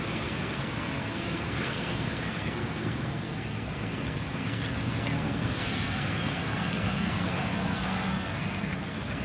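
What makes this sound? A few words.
ambient noise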